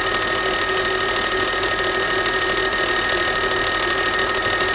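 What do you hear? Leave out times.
News helicopter's cabin and turbine noise: a steady whine with two high held tones over an even hiss, unchanging throughout.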